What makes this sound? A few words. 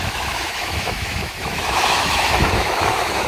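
waves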